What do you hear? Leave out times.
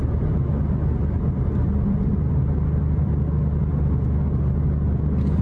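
Car engines running low and steady.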